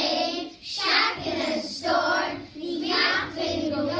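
A group of young children singing together in a chorus, in short sung phrases about once a second.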